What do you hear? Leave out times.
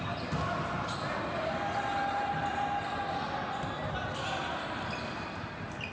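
Echoing din of a volleyball gym: indistinct voices of players and spectators, with frequent thuds of balls being hit and bouncing on the courts.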